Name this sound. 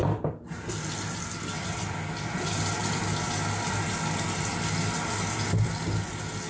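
water tap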